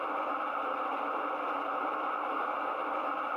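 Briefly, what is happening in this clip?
Sound module of a Piko V36 G-scale model diesel locomotive playing a steady, hissy diesel engine running sound through its small onboard loudspeaker.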